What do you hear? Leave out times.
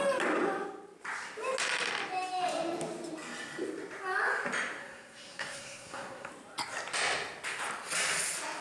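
Solid wooden knobbed cylinders knocking and clicking against their wooden block as they are lifted out of their holes and set back in. There are many sharp knocks at uneven intervals, with children's voices in the background.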